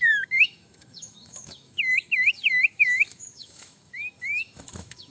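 An iora (sirtu, also called cipoh) singing clear whistled notes: a quick run of sliding notes at the start, then four swooping notes in a row about one and a half seconds in, then two short rising notes. A brief dull knock near the end.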